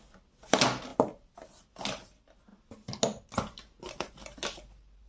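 Foundation bottles being handled and set down among others in a fabric storage box: a string of irregular clicks and knocks as they touch, with some light rustling.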